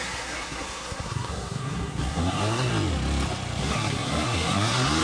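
Motorcycle engine revved up and falling back twice, once about two and a half seconds in and again near the end, over a steady rush of riding noise.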